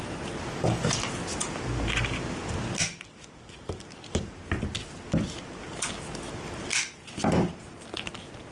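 Small clicks and taps of hand craft work with tools and jute cord. Two sharp clicks come about three and seven seconds in, with a short dull knock just after the second.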